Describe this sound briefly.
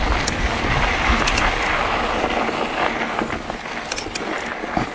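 Mountain bike riding on a dirt singletrack: wind rushing over the microphone and tyres rolling on the trail, with scattered clicks and knocks from the bike.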